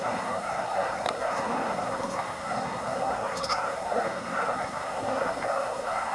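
Many birds calling at once in a steady, dense chatter, with short high chirps about a second in and again around three and a half seconds in.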